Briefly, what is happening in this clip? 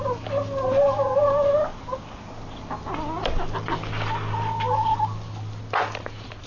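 Domestic hens clucking and calling.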